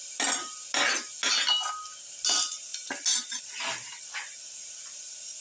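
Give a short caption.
Perforated metal spatula scraping and clinking against a stainless steel pan in quick repeated strokes while garlic cloves and sliced shallots are sautéed in oil, with a faint sizzle underneath.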